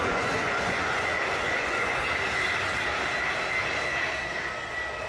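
A regional passenger multiple-unit train passing at speed: steady rolling noise of wheels on rail with a sustained high-pitched whine, easing slightly near the end.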